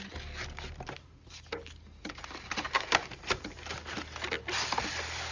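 Cardboard trading-card box being pried open and handled: irregular crinkling, scraping and tearing of card and packaging, with scattered small taps.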